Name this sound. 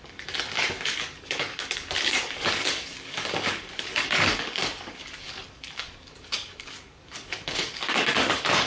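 bubble wrap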